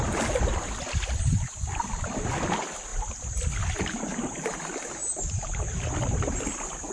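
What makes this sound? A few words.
canoe paddle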